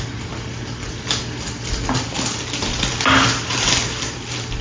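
Nearly empty hoisin sauce bottle being knocked and shaken over a bowl to get the last sauce out: a few faint knocks, then one sharper clack a little past three seconds in.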